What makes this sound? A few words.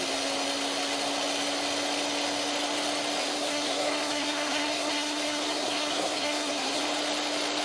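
electric drill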